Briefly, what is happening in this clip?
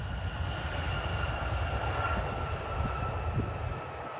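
Jet airliner's engines passing by as it arrives.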